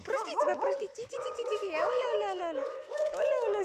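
Excited dogs whining and yipping in greeting, with wavering, sliding cries, mixed with a person's high singsong baby talk.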